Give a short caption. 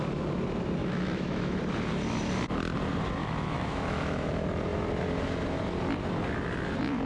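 Dirt bike engine running under way, its pitch rising and falling repeatedly as the throttle is worked, over a steady low rush.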